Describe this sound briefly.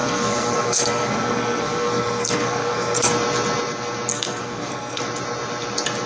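Wet mouth sounds of sucking and eating a lemon wedge.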